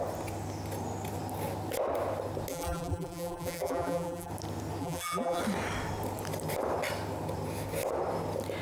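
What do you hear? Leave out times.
Kitchen knife cutting peeled raw potatoes into long wedges on a cutting board.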